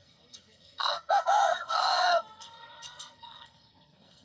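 Aseel rooster crowing once, about a second in. The crow is about a second and a half long and breaks into three parts: a short opening note and two longer ones, the last held and then cut off.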